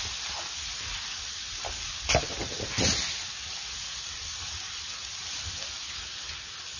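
Ground tri-tip burger patties sizzling on a Blackstone flat-top griddle: a steady, faint frying hiss, with two brief louder spits about two and three seconds in.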